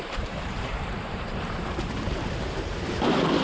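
Sea waves washing against shoreline rocks, with wind rumbling on the microphone; near the end a wave breaks and splashes over the rocks, the loudest moment.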